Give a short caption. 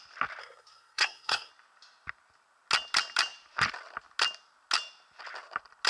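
Paintball marker firing single shots in quick strings.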